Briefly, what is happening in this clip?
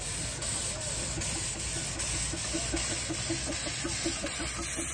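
Small 110-year-old steam locomotive passing close by, steam hissing steadily from around its cylinders.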